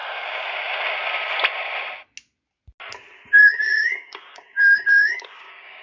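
Receiver hiss from a (tr)uSDX shortwave transceiver tuned to upper sideband, cutting off abruptly about two seconds in. After a short gap the hiss returns with two short rising whistle tones, then carries on more quietly.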